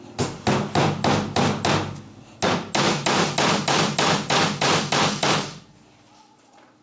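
Hammer driving small nails through a thin fibreboard back panel into the edges of a wooden cabinet. The blows come quickly, about four a second, in two runs with a short break between them, and stop about five and a half seconds in.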